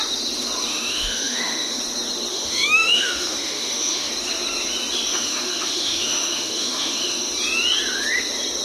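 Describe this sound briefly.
Outdoor insect chorus trilling steadily at a high pitch.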